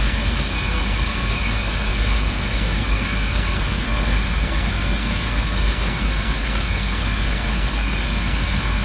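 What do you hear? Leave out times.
Shielded metal arc (stick) welding on an 8-inch steel pipe joint: a steady, even hiss that does not change or break.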